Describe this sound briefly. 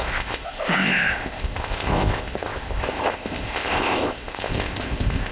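Footsteps and rustling as someone walks through low heath and scrub.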